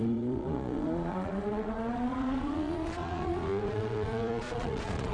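Suzuki Hayabusa's inline-four engine pulling hard under full throttle, its note rising steadily for about four and a half seconds, then dropping at a gear change near the end.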